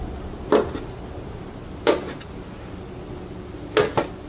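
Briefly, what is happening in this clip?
Kitchen knife cutting through a soft log of potato dough, the blade knocking sharply on a metal baking tray at each cut.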